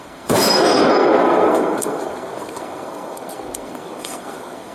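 A Dan Wesson Supermag .357 Maximum revolver firing one shot about half a second in: a sharp crack followed by a long echo that fades over about a second and a half.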